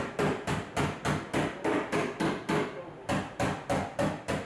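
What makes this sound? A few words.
metal tapping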